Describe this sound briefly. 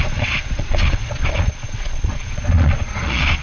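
Footsteps on rough limestone rock, heard as irregular low thumps.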